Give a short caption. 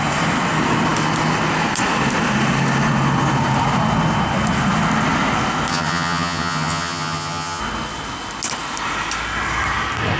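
Bonfire crackling.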